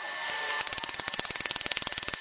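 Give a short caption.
Charcoal crackling and popping in a small tin-can forge under forced air from a pipe, with a steady hiss and a thin constant whine.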